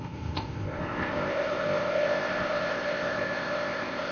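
A switch click about half a second in, then a MultiPro MIG-MMA/TIG 160 AS-MZ inverter welder powers up and runs with a steady hum and a high whine that come in over about a second.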